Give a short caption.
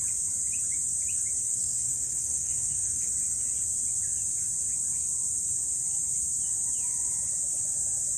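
Steady, high-pitched insect chorus that runs unbroken.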